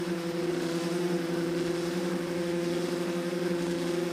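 Electric motors and 12-inch propellers of a DIY rotating-wing multirotor craft running steadily in flight: an even, multi-pitched drone that holds its pitch, heard from a camera mounted on the craft's wing.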